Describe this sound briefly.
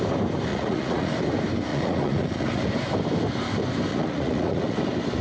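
Jet engines of an Airbus A320neo airliner running steadily as it taxis onto the runway.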